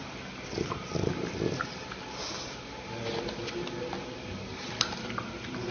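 Boston terrier snuffling and snorting as it chews and tugs at a rubber band, with a few small clicks.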